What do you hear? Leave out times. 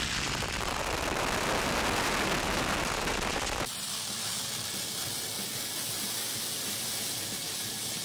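Hundreds of Excalibur 60-gram canister artillery shells firing and bursting together, so many reports that they merge into one dense, loud wall of noise.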